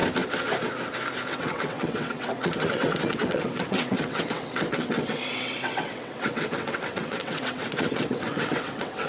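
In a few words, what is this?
paintbrush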